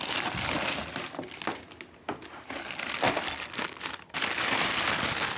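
Thin plastic packaging bag rustling and crinkling as it is handled and pulled off a new vacuum cleaner, with a few sharp knocks and clicks. The rustling gets louder about four and a half seconds in.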